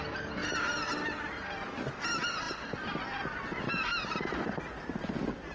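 A flock of wild geese calling in flight, a series of short honks repeating about once a second. In the second half a run of short knocks comes in beside the calls.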